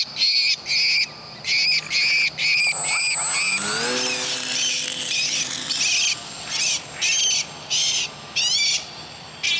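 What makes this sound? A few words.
bird call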